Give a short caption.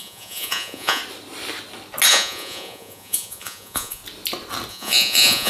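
Steel knife and fork clinking and scraping on a ceramic plate as a sausage is cut, in a string of short sharp strokes.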